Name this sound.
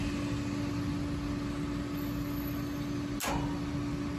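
gas valve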